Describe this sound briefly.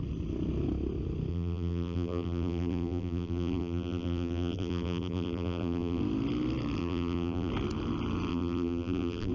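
Honda XR 250 Tornado trail motorcycle engine running off-road under load, its pitch rising and falling over and over as the throttle is opened and closed.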